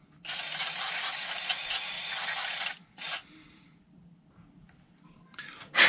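WD-40 aerosol can spraying through its red straw into a small plastic carburetor part: one steady hiss of about two and a half seconds, then a short burst about three seconds in and another near the end. The spray is flushing muck out of the carburetor's jets and passages.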